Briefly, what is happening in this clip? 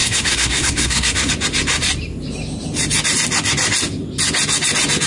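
Fine sandpaper rubbed by hand against a small metal part of a Honda CB150R electric starter motor, in quick back-and-forth scraping strokes.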